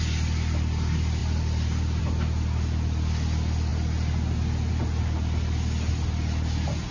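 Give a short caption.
Steady low motor hum from the self-serve dog wash machine.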